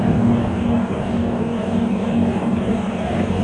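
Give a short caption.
Scania 164L 580 V8 truck engine running steadily, heard from inside the cab over tyre and road noise, with a few sharp knocks.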